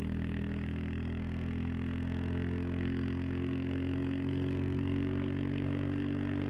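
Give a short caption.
Royal Enfield Classic 350's single-cylinder engine and exhaust running under way at cruising speed.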